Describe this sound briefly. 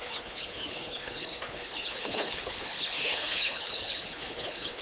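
A flock of bee-eaters calling: many short, sharp chirps overlapping.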